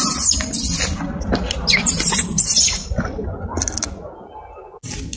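Baby macaque sucking milk from a bottle nipple, making a few short, high-pitched sucking noises in the first three seconds, then going quieter.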